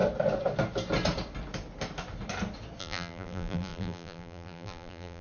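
Kitchen handling noises: scattered light clicks and knocks of utensils and containers being moved about.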